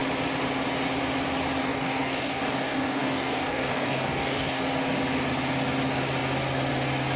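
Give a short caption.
Food-processing machinery running steadily: a constant motor hum under a strong, even hiss.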